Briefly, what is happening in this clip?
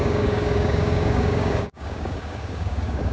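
Honda ATV engine running as the quad is ridden.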